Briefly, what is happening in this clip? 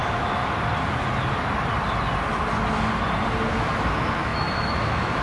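Diesel shunting locomotive hauling container wagons some way off: a steady low engine rumble with a faint hum under an even background hiss.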